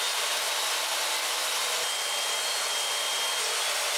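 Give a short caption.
A few knocks as a thick sapele mahogany block is handled.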